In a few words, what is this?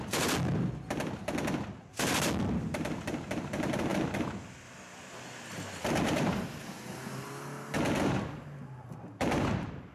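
gunfire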